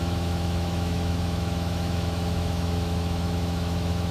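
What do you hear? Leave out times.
Cessna's piston engine and propeller droning steadily in cruise flight, heard from inside the cabin.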